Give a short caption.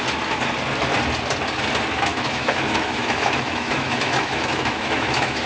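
Oil sizzling and crackling steadily as turon (banana spring rolls) deep-fry in a pan.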